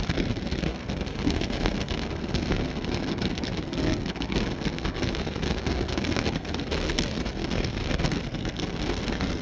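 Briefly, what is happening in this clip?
Steady wind rush buffeting the microphone of a camera on a road bike moving at about 22 mph, with road noise from the tyres underneath, an even, unbroken noise throughout.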